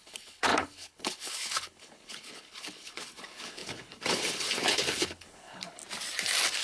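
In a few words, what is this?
paper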